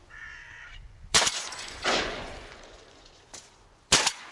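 Two shotgun shots about three seconds apart, each followed by a rolling echo that dies away over about a second.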